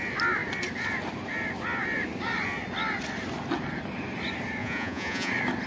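Birds calling in a continuous run of short, arching notes, about three a second.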